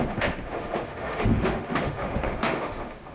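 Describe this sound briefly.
Irregular sharp slaps and dull thuds from a martial artist's hand strikes and footwork during a solo Kuntao mantis form.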